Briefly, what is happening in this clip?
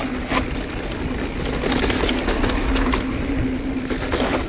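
Mountain bike being ridden down a dirt trail: a continuous rush of wind and tyre noise with a steady low hum, broken by frequent knocks and rattles over bumps.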